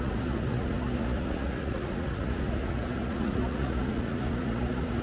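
Railway station ambience: a steady low rumble and hum with one constant tone, unchanging throughout, with no distinct passing or braking events.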